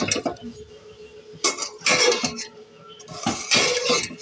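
Metal spoon scraping and clinking against a metal cooking pot in three bouts as beef pieces are stirred into a spiced yogurt mixture.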